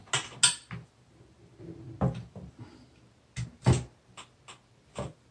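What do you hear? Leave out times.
Irregular clicks and knocks of metal and hard plastic as a Browning AB3 bolt-action rifle is handled and its barreled action is worked back into the stock.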